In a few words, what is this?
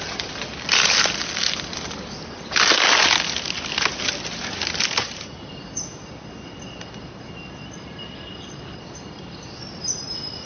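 footsteps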